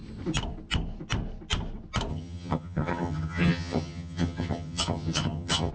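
Hammer tapping a new front differential axle seal into its housing, about two or three sharp strikes a second with a short lull in the middle, driving the seal into place.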